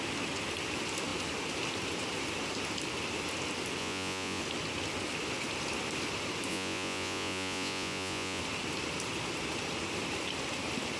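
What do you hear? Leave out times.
Steady rain falling on a flooded patio, splashing into standing water, with scattered sharper drop ticks.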